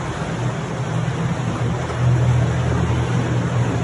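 Small tour boat's motor running steadily, a low hum under a rush of water and air noise, a little louder around the middle.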